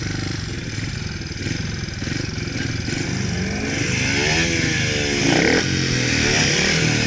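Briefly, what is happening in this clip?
Speedway bike's single-cylinder methanol engine, heard from on board.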